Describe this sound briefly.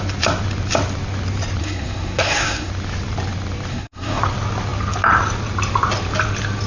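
Kitchen knife slicing shallots on a round wooden chopping board.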